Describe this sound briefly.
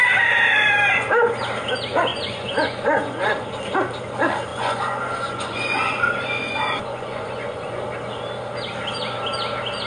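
Birds calling.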